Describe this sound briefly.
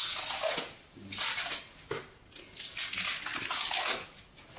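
Protective plastic wrap being pulled and torn off a chrome motorcycle silencer, in several irregular rustling, crinkling bursts.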